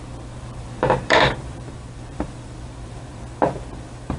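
Handling noises of a vape box mod with a rebuildable tank on it: two short rustling scrapes about a second in, then a light click, a brief scrape and another click.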